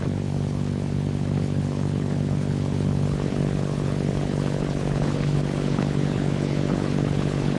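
Steady hiss with a low electrical hum: the background noise of an old film soundtrack, with a faint click about five and a half seconds in.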